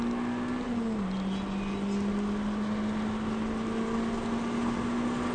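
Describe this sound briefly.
Renault Clio RS 197's 2.0-litre four-cylinder engine heard from inside the cabin under acceleration on track, its pitch climbing slowly through the gears.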